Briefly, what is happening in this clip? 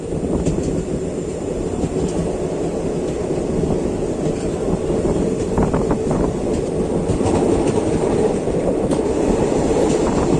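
Passenger train running along the line, heard from on board: a steady rumble of wheels on rails with scattered clicks and clanks.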